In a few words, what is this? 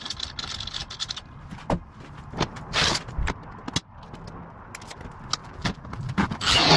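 drill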